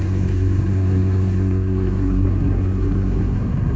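Vibration table's motor running with a steady low hum, shaking freshly cast epoxy-granite mineral casting so that trapped air degasses from the mix.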